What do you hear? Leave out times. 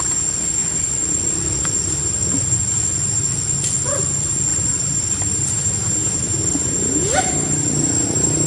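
A steady, high-pitched insect drone, like crickets or cicadas, holding one tone throughout.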